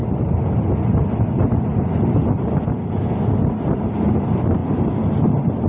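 Wind buffeting the microphone at an open train window, over the steady rumble of the passenger train's wheels running on the rails.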